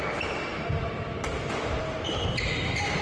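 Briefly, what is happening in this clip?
Badminton rally in a reverberant sports hall: sharp cracks of rackets hitting the shuttlecock, short high squeaks of court shoes and thuds of footwork, over a background of murmuring voices.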